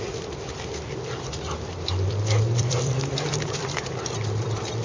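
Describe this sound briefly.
Dogs at play.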